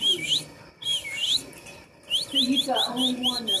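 Six-week-old Miniature Pinscher puppy whining in high, squeaky cries that slide up and down in pitch, with a quick run of short cries about two and a half seconds in.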